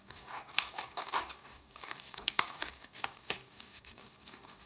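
A loose paper card being slid off a cardboard slipcase and handled, rustling and crinkling with irregular sharp crackles and taps. The loudest two come about two and a half and three and a half seconds in.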